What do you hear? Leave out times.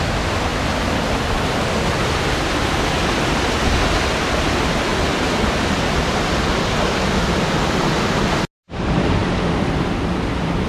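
The Menzenschwander waterfall on the Alb, water rushing steadily down through the rocky gorge in a dense, even noise.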